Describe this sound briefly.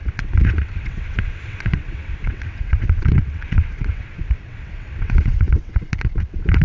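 Mountain bike descending a rough forest trail, heard from a helmet-mounted camera: a steady rumble of wind on the microphone and tyres on dirt, with frequent rattles and knocks as the bike goes over stones and bumps.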